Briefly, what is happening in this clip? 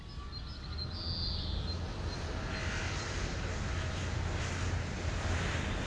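Birds chirping.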